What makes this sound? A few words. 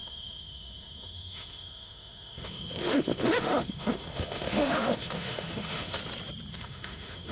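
backpack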